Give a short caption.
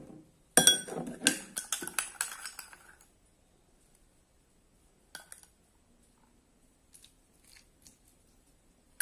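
Metal spoon clinking against a glass and a steel plate.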